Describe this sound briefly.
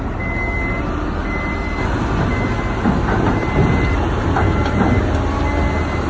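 Heavy construction machine reversing, its backup alarm beeping at an even pace over a steady diesel engine rumble.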